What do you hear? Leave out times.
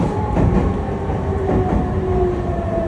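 Meitetsu electric commuter train heard from inside the car, rumbling with its wheels clicking over rail joints, the clicks spacing out as it slows. The traction motors' whine falls steadily in pitch as the train brakes on the approach to a station.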